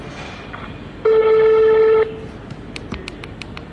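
A telephone tone on an outgoing call sounds steadily for about a second, then a quick run of faint clicks follows.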